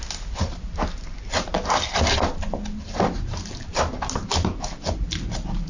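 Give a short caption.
Glitter slime packed with Bingsu beads being squeezed, folded and pressed by hand, giving a run of crunchy crackles and squishes.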